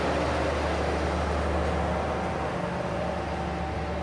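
Passenger train coaches rolling past at close range: a steady rumble and rush of wheels on rails that eases slightly toward the end.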